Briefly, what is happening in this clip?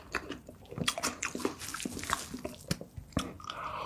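A person chewing mouthfuls of soft cream cake, with a continuous run of short clicks and mouth noises.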